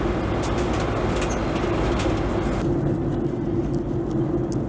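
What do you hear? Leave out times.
Cabin noise inside a Boeing 737-800 on approach: a steady drone of engines and rushing air with a low hum.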